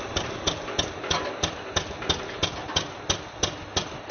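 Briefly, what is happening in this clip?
Fairbanks 346 engine running an oil-well pumping unit.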